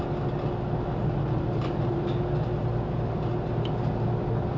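Interior sound of a JR 413 series electric train in motor car KuMoHa 413-4: a steady low rumble of the train running, with a constant hum and a few faint clicks.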